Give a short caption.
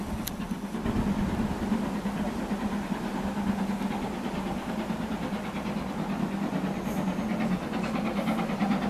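Steam locomotive approaching along the line.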